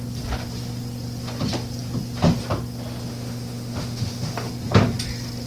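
Scattered knocks and clicks of someone rummaging off camera, a cupboard or drawer plausibly among them, with the clearest knock about four and a half seconds in, over a steady low hum.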